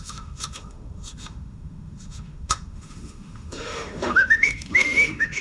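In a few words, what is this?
whistling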